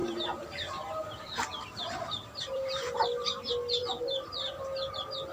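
Small birds chirping in quick, short, repeated notes, with a longer held call in the middle and a single click.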